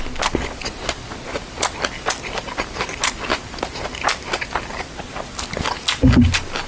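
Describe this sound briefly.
Close-miked chewing of a lettuce wrap of stir-fried sundae and pork intestines: faint mouth sounds made of many small sharp clicks.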